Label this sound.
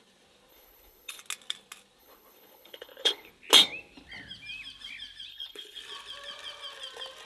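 pouring water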